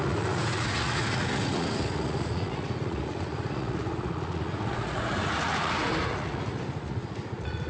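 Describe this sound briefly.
Motorcycle engine running while riding along a road. Its note climbs.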